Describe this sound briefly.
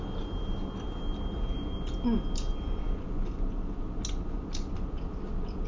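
A person chewing a mouthful of meatless burger.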